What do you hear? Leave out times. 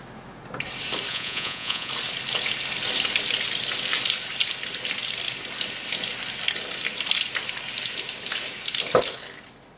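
Kitchen faucet running steadily over hands being washed in the sink.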